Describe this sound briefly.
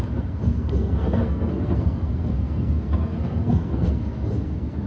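Cabin noise of an Alstom Citadis X05 light rail tram under way, heard from inside: a steady low rumble of wheels on rail with a few sharp knocks.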